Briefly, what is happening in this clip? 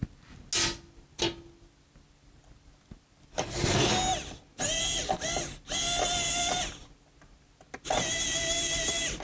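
Handling noise as a temperature sensor's cable is wired into a temperature controller's terminals: a few sharp clicks.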